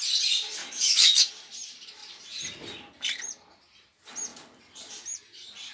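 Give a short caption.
Caged parrots chirping and squawking: many short high calls in quick runs.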